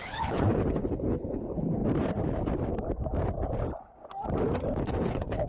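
Churning whitewater and splashing close on the microphone as a tube runs the rapids, with water hitting and buffeting the mic in dense, irregular slaps. There is a brief drop-out about three and a half seconds in.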